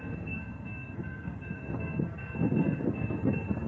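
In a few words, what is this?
train horn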